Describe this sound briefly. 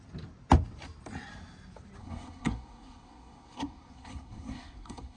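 Plastic interior trim panel being worked loose by hand, giving irregular sharp knocks and clicks.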